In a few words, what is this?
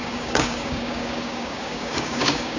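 fan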